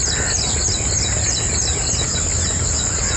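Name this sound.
insects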